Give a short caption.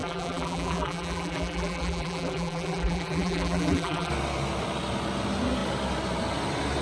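Mahindra Bolero 4x4 pickup's diesel engine working under load as the truck crawls through deep mud ruts, its revs rising and falling.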